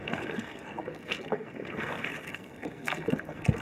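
Water splashing and lapping around a small dinghy as it comes ashore, with a few scattered knocks, mostly in the second half.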